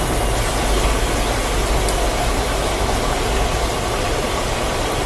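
Bosch front-loading washing machine filling with water for a rinse: a steady rush of water running into the drum, with a low rumble underneath.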